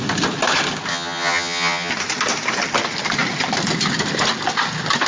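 Large hailstones, about mothball size, falling hard and striking parked cars and the ground: a dense, irregular clatter of sharp cracks and knocks over a steady hiss. Louder single strikes come about half a second in and again about three seconds in.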